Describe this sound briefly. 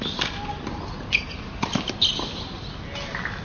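Tennis rally on an outdoor hard court.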